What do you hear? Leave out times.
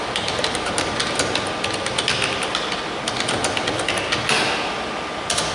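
Typing on a computer keyboard.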